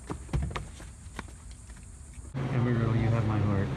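A few light clicks and knocks, then about two and a half seconds in an abrupt change to a louder steady low hum with a voice or singing over it.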